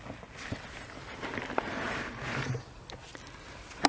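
Footsteps through long grass, rustling in several swells with a few soft clicks.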